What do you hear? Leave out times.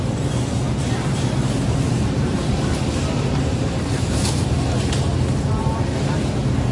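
Supermarket background: a steady low hum of the store, with faint distant voices now and then.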